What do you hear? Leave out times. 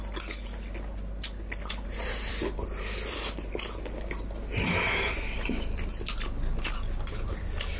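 Close-miked chewing and slurping of noodles, with a metal spoon and fork clicking and scraping on a metal plate. Small clicks run throughout, with a few louder slurps.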